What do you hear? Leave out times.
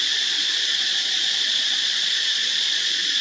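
A steady, unbroken, high-pitched drone of insects that holds the same pitch and level throughout.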